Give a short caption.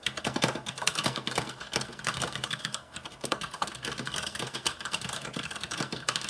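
Steady touch-typing on a Das Keyboard Professional S Silent mechanical keyboard with Cherry MX Brown switches, at a relaxed pace of about 60 words a minute: a dense run of key clacks with a few brief pauses.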